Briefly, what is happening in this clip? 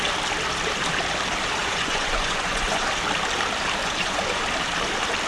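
Small rocky forest stream running shallow over stones, a steady, unbroken wash of water.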